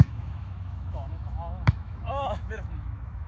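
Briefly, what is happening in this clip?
Volleyball being struck during a rally: a string of about nine sharp slaps of hands and forearms on the ball.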